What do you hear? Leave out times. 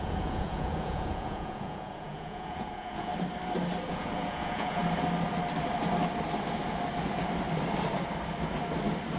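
A pair of SBB Cargo Re 482 electric locomotives running past: a steady electric whine over the rumble of the wheels, growing a little louder as they come closer.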